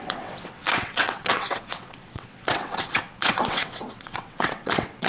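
A deck of divination cards being shuffled by hand: an irregular run of short, sharp clicks and slaps of card stock, starting about half a second in.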